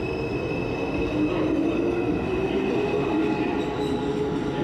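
Bombardier R142 subway train pulling out of the station: wheels rumbling on the rails under a steady high whine that fades out near the end.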